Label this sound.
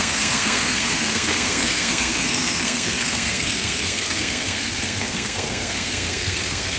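fountain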